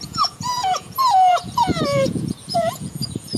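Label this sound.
dog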